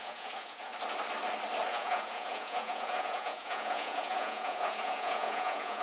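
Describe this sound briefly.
Heavy thunderstorm rain pouring down, a dense patter of close raindrops.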